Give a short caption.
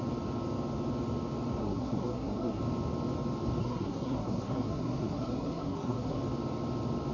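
Outdoor central air-conditioner condenser unit running: a steady machine hum with several held tones over an even fan rush, unchanging.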